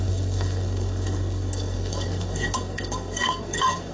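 A fork scraping and tapping freshly scrambled eggs out of a frying pan onto a plate. In the second half there are several sharp metal clinks with a brief ring. A low steady hum beneath fades out about two seconds in.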